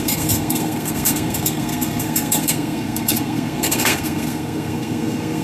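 Wooden spoon stirring rice and vegetables in broth in a metal pot, with scattered light clicks and scrapes against the pot and a sharper knock about three and a half seconds in, over a steady low mechanical hum.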